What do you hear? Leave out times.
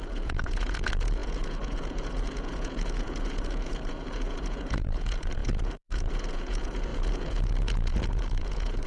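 A road vehicle driving along a street: continuous engine drone under a heavy low rumble.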